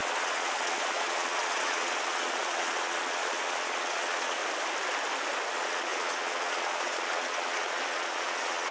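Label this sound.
river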